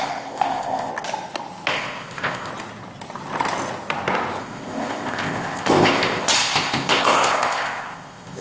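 A few sharp taps and knocks. About five and a half seconds in comes a stretch of louder rustling and scraping, broken by two more knocks.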